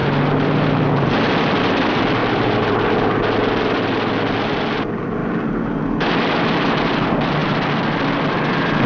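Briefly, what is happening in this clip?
Piston-engined propeller fighter aircraft droning steadily.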